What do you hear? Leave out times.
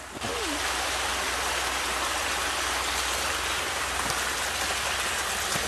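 The Pulsbach mountain brook flowing.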